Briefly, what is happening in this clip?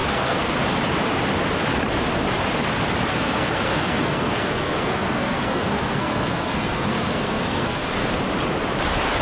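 Whitewater rapids rushing loudly and steadily right around a kayak running them, on a river at high spring flow.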